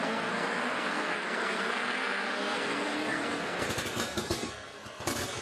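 Racing engines running hard on the circuit as a steady loud noise. About four seconds in it gives way to a rough, rapid crackle of an engine close by, in short sharp pulses that rise and fall in level.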